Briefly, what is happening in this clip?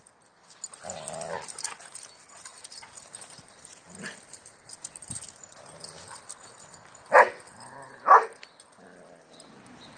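Gollie puppies (golden retriever–collie mixes) playing and making short dog calls.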